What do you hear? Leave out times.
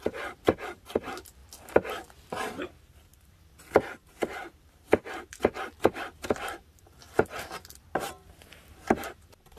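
A large cleaver chopping green bell pepper on a wooden cutting board.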